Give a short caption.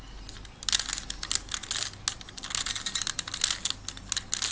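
Stickerless plastic 3x3 speed cube being turned by hand while it is solved: a dense, irregular run of quick plastic clicks and clacks as the layers snap round, over a faint low hum.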